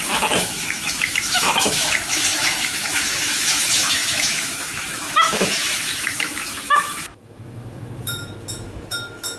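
A steady hiss with a capuchin monkey's short squeaky calls, two of them close together about five and a half and six and a half seconds in. After a cut, a few light clinks from a ceiling fan's pull chain as a cat bats at it, then one short meow near the end.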